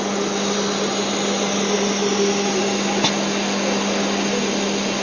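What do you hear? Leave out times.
Steady whirring hum of a SINMIC 2030ATC CNC router with a linear automatic tool changer while its gantry moves along the tool rack.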